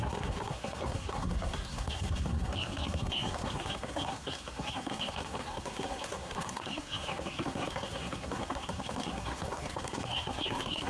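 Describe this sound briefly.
Ducklings peeping.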